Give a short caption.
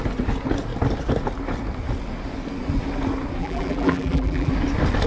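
Transition Sentinel mountain bike ridden down a trail: wind rushing over the microphone, with tyres rolling over dirt and many short knocks and rattles from the bike over bumps.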